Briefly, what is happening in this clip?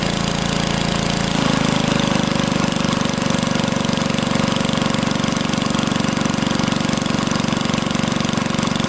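Magna Force gas-powered air compressor running on its 5 hp Briggs & Stratton single-cylinder engine, with a new carburetor pump diaphragm fitted.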